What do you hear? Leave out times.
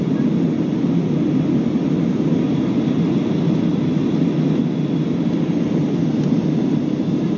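Steady cabin noise of an Airbus A319 airliner in flight, heard from inside the cabin: a constant deep rush of jet engines and airflow that holds at one level throughout, with a faint steady whine above it.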